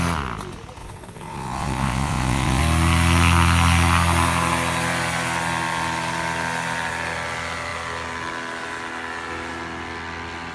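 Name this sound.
paramotor engine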